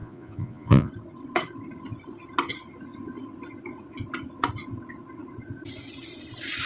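A spatula clinking and scraping against a stainless steel kadai as chopped vegetables and masala are stirred, with several sharp clinks. Near the end comes a short rush of water poured into the pan.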